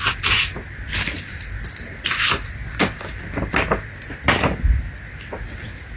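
Paper inserts being handled and pulled out of a plastic Blu-ray case: a run of rustles and paper snaps with several sharp clicks over the first five seconds, then quiet.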